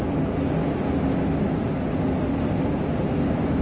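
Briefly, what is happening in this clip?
Steady road noise of a car driving: tyre and engine drone with a low hum, unchanging throughout.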